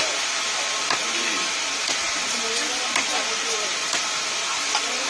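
Cleaver chopping through a pangas catfish into steaks on a wooden log chopping block: six sharp strikes about a second apart, the last one fainter.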